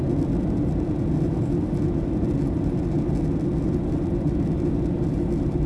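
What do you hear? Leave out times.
Steady, unchanging low rumble of vehicle engine and air noise, with no change in pitch or level throughout.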